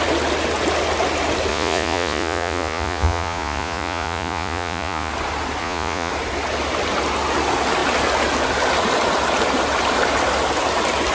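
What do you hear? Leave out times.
Shallow creek running over rocks.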